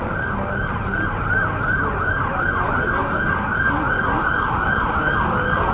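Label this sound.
siren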